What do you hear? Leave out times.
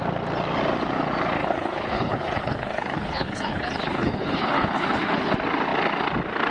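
Bölkow Bo 105 helicopter flying a display pass, its rotor beating rhythmically over the steady turbine noise.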